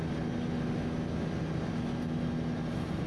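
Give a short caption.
Steady flight-deck noise of an Airbus A321 in the climb, engines at climb thrust.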